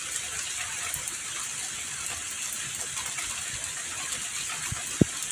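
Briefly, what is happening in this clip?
Steady, even hiss of light rain falling on a garden, with scattered short soft thuds.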